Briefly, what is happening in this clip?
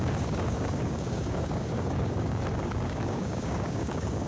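Steady wind rush buffeting the microphone of a moving motorbike, with the bike's engine running underneath.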